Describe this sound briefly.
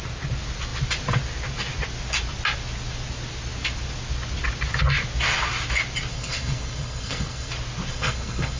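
Scattered light clicks and taps of floor tiles and tools being handled on a plywood subfloor.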